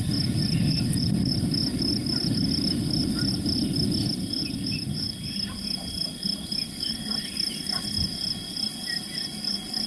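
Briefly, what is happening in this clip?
Crickets chirping in a steady, rapidly pulsing high trill.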